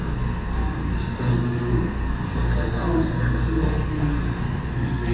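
Indistinct speech over a steady low hum.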